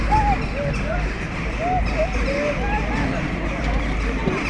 Place de l'Hôtel de ville, Aix-en-Provence - evening ambience, jackdaws
buzz and hum of people sitting outside bars at Place de l'Hôtel de ville, Aix-en-Provence. a big bunch of excited jackdaws in the trees.
(PCM D50, EM172)